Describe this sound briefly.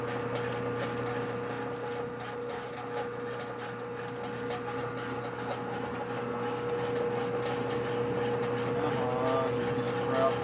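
Metal lathe running steadily, its motor and gearbox giving a constant hum.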